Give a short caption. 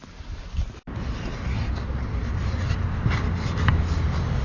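Wide-tip refillable paint marker scraping and squeaking across wall and glass in a series of short tagging strokes.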